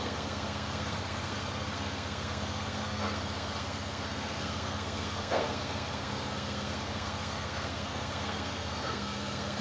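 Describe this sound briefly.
EZ Boardwalk 40 sawmill's engine running steadily, with a dozen or so scattered sharp knocks and clanks of metal and wood as the log and mill are handled.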